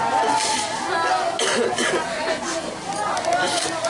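Overlapping voices of grieving people, wordless crying and lamenting mixed with low talk, with a sharp cough or sob about one and a half seconds in.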